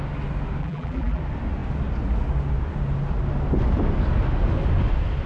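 Outdoor ambience: a steady low rumble, with a low hum that fades out about two and a half seconds in.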